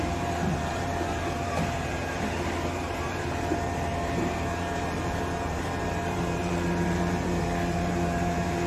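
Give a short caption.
Electric flour mill grinding machines running, a steady drone with several whining tones over a low hum.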